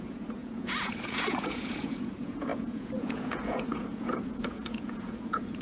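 Fishing rod and spinning reel being handled in a kayak: scattered clicks, with a brief rushing swish about half a second in and a shorter one near the end, over a steady low hum.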